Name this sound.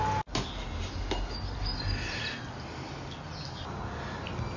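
click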